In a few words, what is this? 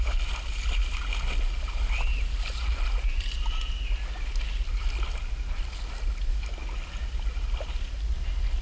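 wind and water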